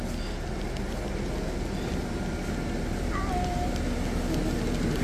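Idling engine of a parked sleeper bus, a steady low rumble heard inside the cabin, with a brief faint voice about three seconds in.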